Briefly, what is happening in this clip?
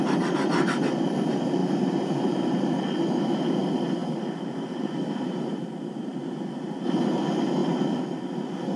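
Propane camp-stove burner burning steadily under a pan of oil: a constant low rushing noise.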